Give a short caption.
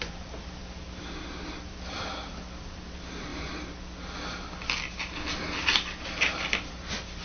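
A man breathing heavily through his nose.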